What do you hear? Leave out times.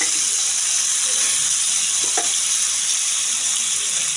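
Chicken pieces sizzling in hot oil on a flat black iron griddle, a steady frying hiss, with a few light knocks.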